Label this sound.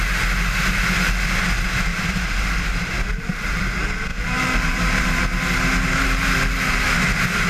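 snowmobile engine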